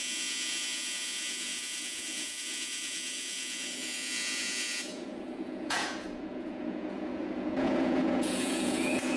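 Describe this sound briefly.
TIG welding arc on a cast aluminum wheel, buzzing steadily as it makes a cleaning pass without filler, boiling contaminants out of the beveled crack.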